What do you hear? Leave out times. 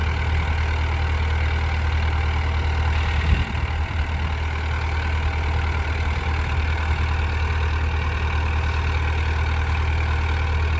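Small crawler bulldozer's diesel engine idling steadily with a deep, even hum.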